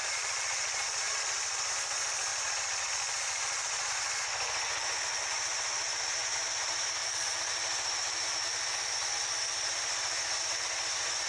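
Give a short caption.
Vertical band sawmill blade running and cutting lengthwise through a log, a steady, loud, high-pitched sawing noise.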